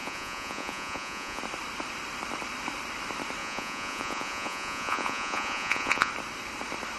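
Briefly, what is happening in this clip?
Steady hiss of room noise in a lecture recording, with scattered sharp clicks and crackles.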